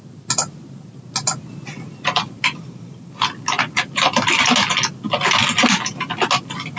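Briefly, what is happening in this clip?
Typing on a computer keyboard: runs of quick keystrokes in bursts.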